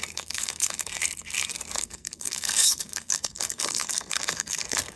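Foil-lined wrapper of a Topps baseball card pack being torn open and crinkled by hand. It makes a dense run of crackling with a louder rip about two and a half seconds in.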